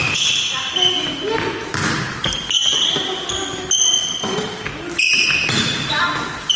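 Volleyballs being volleyed and passed by hand in a reverberant sports hall: repeated sharp knocks of hands striking the balls, high shoe squeaks on the hall floor, and girls' voices calling out now and then.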